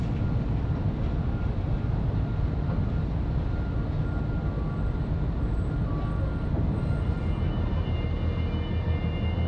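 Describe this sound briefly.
Steady low mechanical rumble of port machinery and ship engines, with faint steady whine tones and a few light clicks over it.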